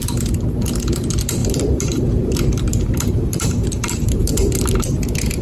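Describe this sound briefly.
Precision screwdriver with a tiny star bit unscrewing small screws from a circuit board, making faint, irregular little clicks and ticks as metal and board are handled.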